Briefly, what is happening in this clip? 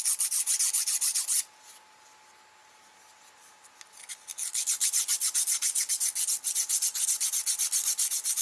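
Emery board rubbed in quick back-and-forth strokes across the wire ends on a model train's circuit board, filing them down almost flush.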